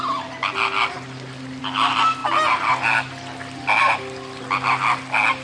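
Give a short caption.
A flock of flamingos calling: many short, harsh, goose-like honks that overlap and come in bunches, one after another.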